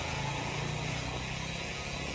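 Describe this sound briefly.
Steady rush of wind on the microphone, with tyre noise, from a road bike riding along a paved road.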